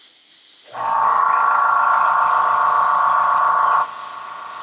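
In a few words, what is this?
electric motor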